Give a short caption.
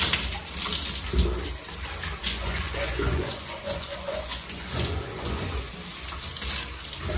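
Hand-held shower running, water spraying and splashing into a bathtub.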